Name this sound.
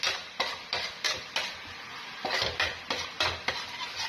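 spatula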